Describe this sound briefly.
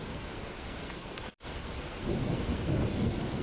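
Waterfall: a steady rush of falling water with slow swells of deep rumble.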